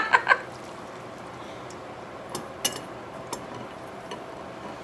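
A few light clicks and taps, the sharpest about three seconds in, over low room noise.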